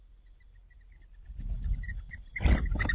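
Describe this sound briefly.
Small birds calling: a quick series of short, high chip notes.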